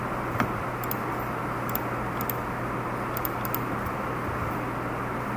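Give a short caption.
Steady background hiss with a low hum, with faint scattered clicks.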